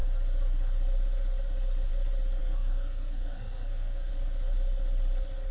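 Small motorbike engine idling steadily, its firing pulses a fast even beat.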